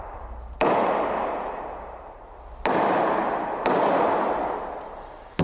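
Four heavy crashes a second or two apart, each a sudden strike that rings out and fades over one to two seconds.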